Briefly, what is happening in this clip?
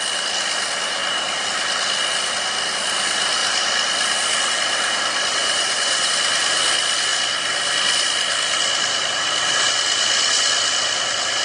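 Mainline diesel locomotive running as it approaches with its train, growing steadily louder, with a steady high whine over the engine sound.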